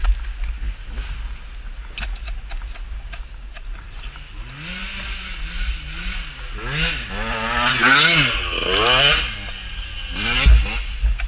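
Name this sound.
motorcycle engine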